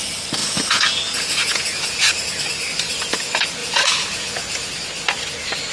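Camping gear being handled: a plastic storage crate set down and a small wooden folding stool opened out. The result is a scatter of short clacks and knocks, the sharpest about half a second in and around three and a half seconds in.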